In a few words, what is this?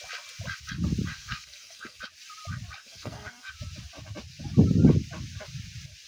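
duck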